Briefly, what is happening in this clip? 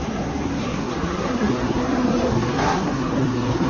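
Vintage HTM PCC trams passing close by: a steady rumble of wheels on rails.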